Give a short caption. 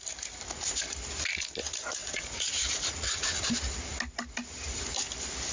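Scattered light clicks, taps and rustles of small objects being handled and set out on a low offering tray, over a steady high hiss.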